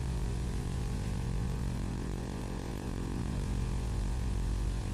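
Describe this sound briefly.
Steady low electrical hum with faint hiss, unchanging throughout, with no sound of the boat or sea coming through.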